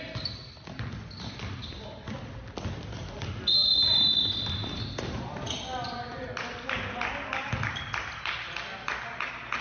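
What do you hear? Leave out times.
Basketball game in a large gym: a basketball bouncing on the hardwood court, sneakers squeaking and players' and spectators' voices echoing.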